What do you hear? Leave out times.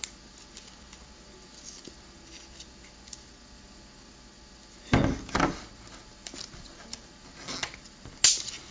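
Hands working at the lid of a small plastic slime tub to get it open: irregular small clicks and taps of plastic.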